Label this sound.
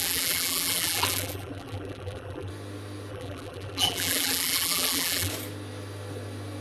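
sewing machine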